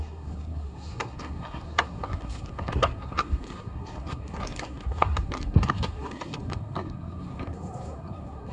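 Golden retriever gnawing a large beef cheek chew: irregular crunches and clicks of teeth on the hard chew, some much louder than others.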